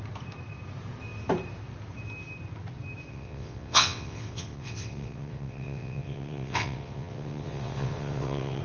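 A few sharp clicks and knocks, the loudest about four seconds in, from the drill's power cord and plug being handled at an extension reel, over a steady low background rumble. The drill itself is not running.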